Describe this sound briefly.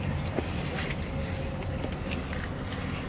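Car engine idling, a steady low rumble heard from inside the cabin, with a few faint taps and clicks over it.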